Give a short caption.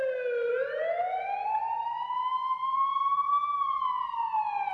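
Emergency vehicle siren in a slow wail.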